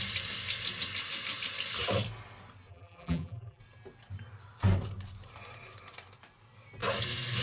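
Water from a tap running and splashing into a sink for about two seconds, then stopping. Two sharp knocks follow in the quiet, and the tap runs again briefly near the end.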